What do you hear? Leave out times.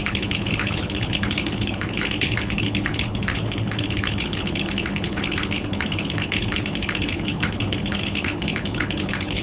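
Fast, continuous two-handed typing on a Venn by Gok mechanical keyboard built with a carbon-fibre plate, leaf-spring sandwich mount, no case dampening, Bolsa Supply Zaku switches and GMK Dots keycaps: a dense stream of key clacks with a few brief pauses.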